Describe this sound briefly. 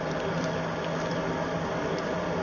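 Water running and spattering from a camping trailer's outdoor shower faucet, opened to flush bleach-sanitized water through the fresh water lines until chlorine can be smelled. A steady low hum sits under the water, with a few faint ticks.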